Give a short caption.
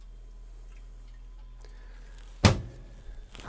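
The plastic freezer flap and door of a small single-door camper fridge being shut by hand: a few sharp knocks and clacks.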